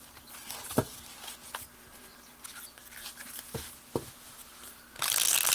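A thick tarot card deck riffle shuffled by hand. A few light clicks come as the cards are handled, then near the end a loud riffle of almost a second as the two halves fall together: a really nice riffle shuffle.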